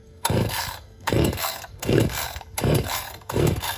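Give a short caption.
Echo CS-620P two-stroke chainsaw being pull-started from cold: five quick yanks of the recoil starter rope, the engine turning over with each pull but not catching. The owner blames this on bumping the choke in with his leg while starting it.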